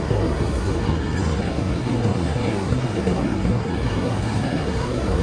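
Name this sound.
train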